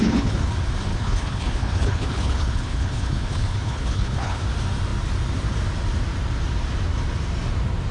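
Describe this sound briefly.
Steady low rumble and hiss of a working welding shop: fume extraction running and arc welding going on behind the welding curtains.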